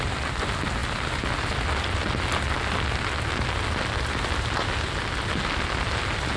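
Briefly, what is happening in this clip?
Steady rain falling.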